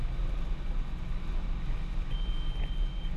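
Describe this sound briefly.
Audi S4 engine and road noise heard from inside the cabin under hard driving: a heavy low rumble, with the engine note rising in pitch several times as the car accelerates and dropping between.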